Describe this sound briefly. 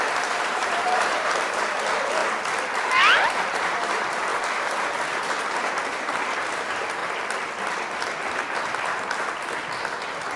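Crowd applauding at a steady level.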